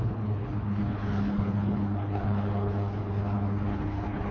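An engine running steadily: a low hum made of several steady tones that step slightly in pitch a couple of times.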